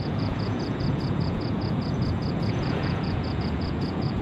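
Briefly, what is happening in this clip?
A steady rushing noise.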